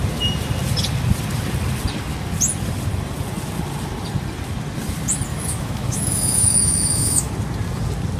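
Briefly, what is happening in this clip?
Scattered short, high-pitched animal chirps and squeaks.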